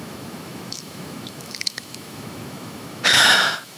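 A woman sighs into a close microphone: one breathy exhale about three seconds in, lasting about half a second. Before it there is near quiet with a couple of faint mouth clicks.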